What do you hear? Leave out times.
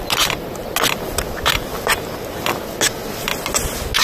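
A metal utensil clicking and scraping against a small nonstick pan while chicken pieces are stirred through batter.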